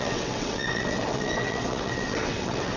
wien iii. - wien-mitte s-bahn rolltreppe
wien-mitte s-bahn rolltreppe